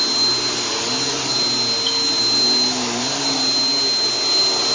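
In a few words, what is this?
vacuum cleaner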